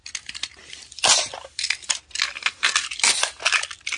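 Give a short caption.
Small toy cars being handled and pushed about by hand.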